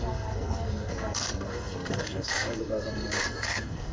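Room sound of people greeting each other in an office: faint murmur of voices over a steady low rumble, with four short rustling noises.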